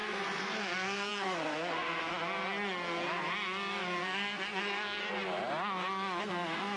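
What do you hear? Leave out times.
Several two-stroke motocross bikes racing. Their engines rev up and drop back over and over, overlapping one another, over a steady low drone.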